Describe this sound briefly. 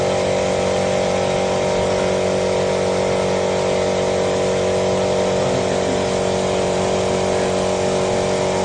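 A small electric motor running steadily with an even, unchanging whine.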